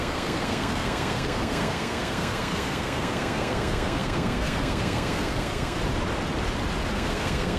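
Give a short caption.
Whitewater rapids rushing in a steady, dense roar, heard close up from a kayak running them, growing gradually louder as the boat moves down into the rapid.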